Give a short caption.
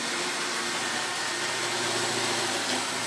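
iRobot Roomba S9+ robot vacuum running steadily across a hardwood floor, its vacuum motor and brushes giving a continuous whir.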